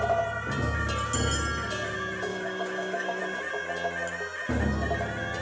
Mang gi Rimdro(puja), Dho Jaga Lama, Phaduna DSP center, Choki Yoezer, M-5